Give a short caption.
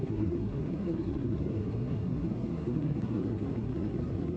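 Steady, deep cabin noise inside a Boeing 737-800 airliner in flight on approach, the hum of its CFM56-7B turbofan engines and the rush of air over the fuselage, even and unchanging throughout.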